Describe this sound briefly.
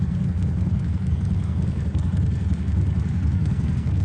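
Harley-Davidson Sportster's air-cooled V-twin engine running at a steady idle, loud and even.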